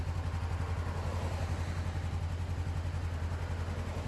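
Honda CBR500R's 471 cc parallel-twin engine idling steadily through its stock exhaust: a deep, evenly pulsing note with strong bass.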